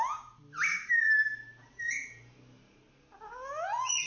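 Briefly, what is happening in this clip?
African grey parrot whistling.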